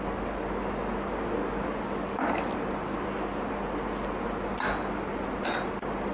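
A metal spoon clinking lightly against glass and tableware as chopped apple is spooned into a tall glass: three short clinks a second or two apart, the middle one the loudest.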